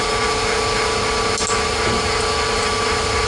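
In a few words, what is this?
adhesive tape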